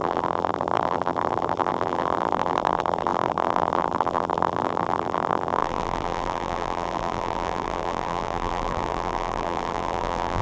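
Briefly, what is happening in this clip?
Mountain river rushing over rapids and boulders.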